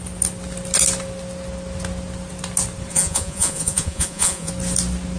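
Footsteps crunching and clicking on rubble-strewn concrete. It is an irregular scatter of sharp clicks, loudest about a second in, then a quicker run of them from about two and a half to five seconds in.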